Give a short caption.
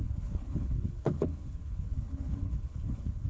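Wind buffeting the microphone: a low, uneven rumble that swells and dips, with a few sharp clicks of small metal parts being handled.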